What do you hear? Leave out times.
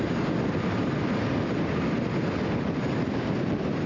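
Steady road and tyre noise of a car cruising at highway speed.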